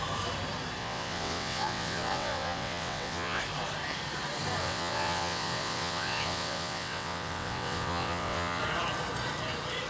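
Indistinct voices of people talking nearby over the low, steady running of a vehicle engine.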